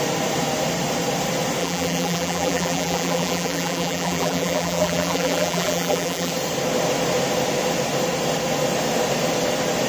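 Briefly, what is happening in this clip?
Horizontal band sawmill running steadily: the electric motor and band blade keep up a constant loud noise with a steady whine.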